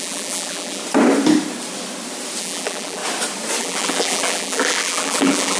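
The thermal camera with its smartphone attached is set down on a table with one sharp knock. A few seconds later come rustling and several lighter knocks as a cardboard box is handled and a foam insert is lifted out of it.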